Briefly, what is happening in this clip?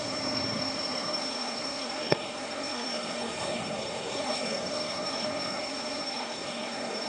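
Bee vacuum's motor running steadily with a steady whine while its hose sucks honey bees off a swarm cluster.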